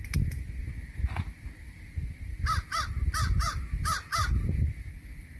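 A crow cawing six times in three quick pairs, starting a little past halfway, over gusty wind rumble on the microphone.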